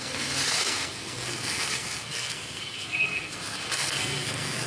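Clear plastic food bag crinkling as a cat noses and paws at it: a short rustle just under a second in and a smaller one around four seconds, over a low steady hum.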